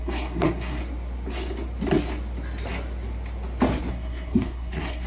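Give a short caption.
Irregular knocks, taps and clicks from hands working on the metal frame of an animal enclosure from underneath, during assembly, over a steady low hum.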